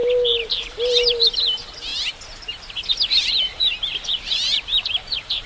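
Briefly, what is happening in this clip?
Wild birds chirping and chattering, with many short, high calls overlapping.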